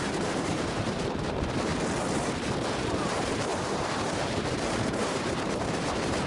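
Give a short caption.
Strong wind buffeting the camera microphone.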